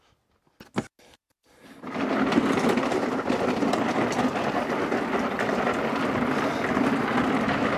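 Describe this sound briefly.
A push lawnmower being wheeled along.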